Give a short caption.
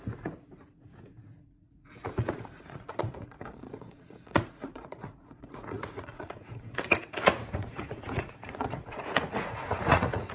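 Clear plastic blister tray of a model-airliner kit being handled and pulled out of its box.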